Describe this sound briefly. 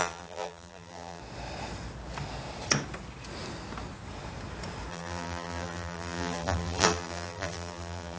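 Scattered metallic clicks, clinks and knocks as a starter motor is seated against a Honda Silver Wing 600 scooter engine and its bolts are worked in with hand tools.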